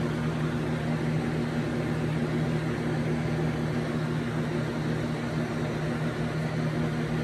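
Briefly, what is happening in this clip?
A small electric motor running steadily with a low, even hum and a constant hiss.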